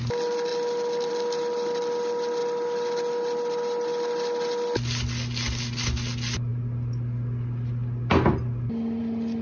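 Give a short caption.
Thin plastic food-prep gloves crinkling and rustling as hands spread shredded cabbage and lettuce over a seaweed sheet on a bamboo rolling mat, over a steady low hum.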